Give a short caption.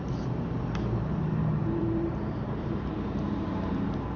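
A steady low mechanical rumble with a faint droning pitch runs underneath. Over it, a metal spoon clicks lightly a few times against a small plastic yogurt cup.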